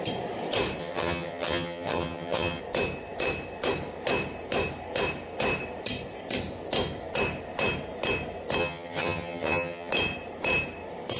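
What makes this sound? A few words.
hammer on anvil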